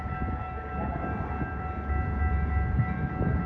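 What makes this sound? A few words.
crossing bell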